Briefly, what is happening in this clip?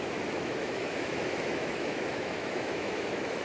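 Sea surf breaking and washing up a sand beach in a steady hiss, with two louder stretches of deeper rumble.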